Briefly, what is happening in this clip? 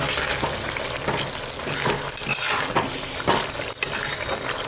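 Spinach sizzling and simmering in a pan, a steady hiss.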